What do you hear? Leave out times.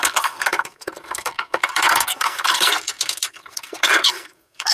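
Fast-forwarded work sounds from taking a microwave apart: high-pitched, squeaky, chattering clicks and scrapes of screwdriver and sheet-metal cover handling, chopped by several abrupt cuts.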